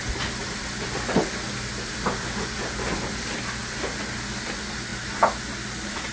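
Dried beef (carne seca) frying in hot oil in a stainless steel skillet, a steady sizzle, with a few short clicks of a plastic slotted spatula against the pan as the meat is stirred, the loudest near the end.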